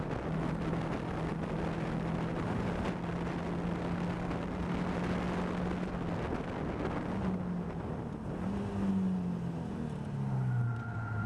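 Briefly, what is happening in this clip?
In-cockpit sound of a Caterham Seven race car's four-cylinder engine running at high revs with wind rushing past the open cockpit.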